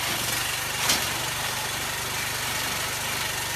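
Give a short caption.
Riding lawn mower engine running steadily.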